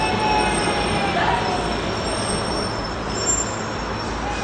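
Deep, continuous rumble of concrete grain silos collapsing, with a thin held tone over it.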